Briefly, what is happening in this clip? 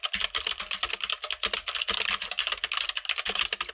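Steady, fast typing on a Keychron K8 tenkeyless mechanical keyboard with linear switches, a dense run of key clacks. One stretch is on Everglide Aqua King V3 switches with clipped, lubed stabilizers and no silicone dampening. Another is on the stock Gateron Red switches with no mods.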